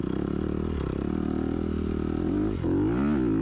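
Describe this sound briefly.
2021 Honda CRF250R's single-cylinder four-stroke engine, through a Yoshimura RS-9T titanium exhaust, revved hard and shifted up through the gears, the pitch climbing in quick repeated sweeps. Between the bursts the throttle is held steadier as the bike runs through turns.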